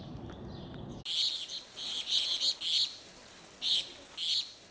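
Birds chirping in short bursts, starting abruptly about a second in after a low, steady background noise, with a run of quick chirps followed by two more separate ones near the end.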